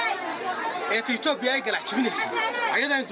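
Speech only: a man talking without pause.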